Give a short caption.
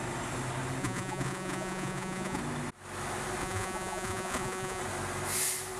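Pierce fire engine's diesel idling steadily, with a few short, high air hisses from its air system now and then.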